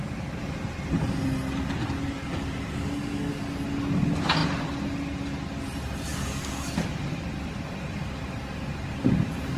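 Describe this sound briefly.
Side-loading garbage truck's diesel engine running at low revs as the truck stops and moves along the street, with several short air-brake hisses and knocks.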